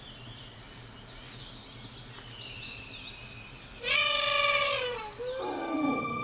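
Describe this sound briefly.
Forest ambience with a steady high insect drone and a few bird chirps.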